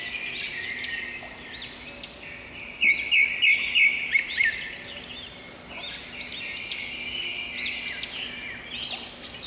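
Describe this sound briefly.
Birds chirping in repeated bouts of quick, high notes, with short lulls between bouts, over a faint steady low hum.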